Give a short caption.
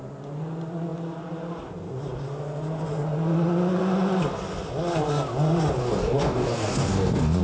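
Rally car engine coming closer and growing louder.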